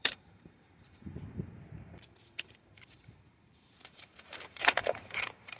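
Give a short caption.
Clicks and rattles of metal parts being handled on a steering wheel's airbag mount.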